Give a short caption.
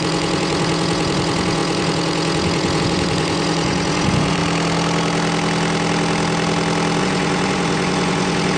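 Kubota V2003-TE four-cylinder turbocharged diesel engine idling steadily.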